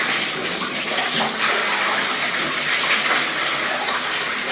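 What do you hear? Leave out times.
Shower water running and splashing steadily.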